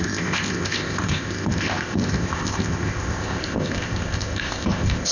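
A metal utensil stirring shredded chicken in a thick, wet yogurt-and-buffalo-sauce mixture in a slow cooker's crock. It makes wet squelching with irregular clicks of metal against the crock, over a steady low hum.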